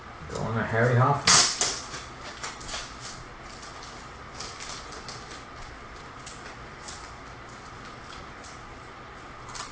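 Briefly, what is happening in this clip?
Trading cards being handled in plastic sleeves and holders, with foil packs set down on the table: scattered rustles, crinkles and light clicks of plastic and foil.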